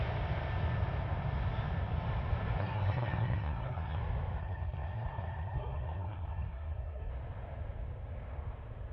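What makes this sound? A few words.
jet engine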